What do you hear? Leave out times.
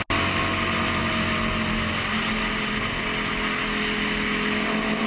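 Stock 1972 Honda CB350's air-cooled parallel-twin engine under racing load, heard from the rider's helmet with heavy wind noise. The engine note climbs, drops with throttle changes and gear shifts, and climbs again several times.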